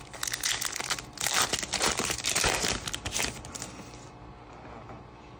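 Foil wrapper of a trading-card pack being torn open and crinkled in the hands: a dense crackling for about three seconds.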